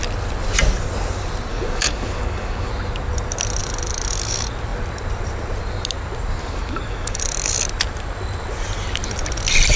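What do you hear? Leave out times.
Water sloshing and splashing against a kayak's side.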